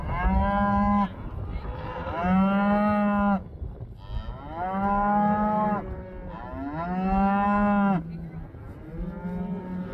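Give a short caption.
Herd of red Angus-type cows and calves bawling as they are driven along.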